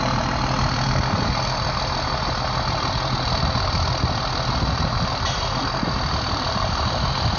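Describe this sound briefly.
Ford service truck's engine idling steadily while its hydraulic boom crane raises and swings the boom. A thin, steady high whine runs throughout.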